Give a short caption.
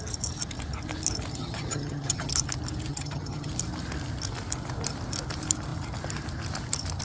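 A person and a small dog walking on a concrete sidewalk: light, irregular ticks and taps of footsteps and claws over a low, steady rumble.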